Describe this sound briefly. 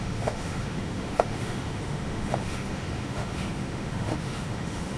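Kitchen knife slicing raw beef rib meat on a wooden cutting board.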